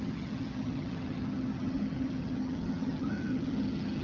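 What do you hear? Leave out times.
Steady low rumble of road traffic and distant airliner jet engines at an airport, with a constant low hum.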